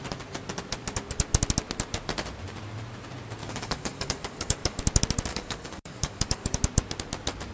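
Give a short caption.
Black house bat (Hypsugo alaschanicus) calls.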